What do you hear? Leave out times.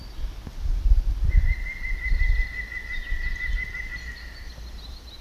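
Northern goshawk calling.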